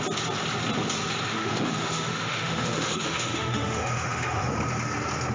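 Coconut shell and husk grinder machine running under load, grinding material to powder: a steady mechanical drone with a high whine and a few sharp ticks from hard pieces in the mill.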